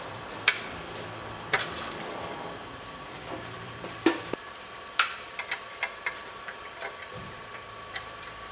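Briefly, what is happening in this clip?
Irregular metallic clicks and taps of a hand tool on the bolts of an Aisin 09D automatic transmission's oil pan as they are loosened.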